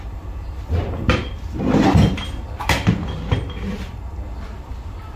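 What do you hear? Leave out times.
Long metal stirring paddle scraping and knocking against a large metal cooking pot of thick grain mash, in irregular strokes.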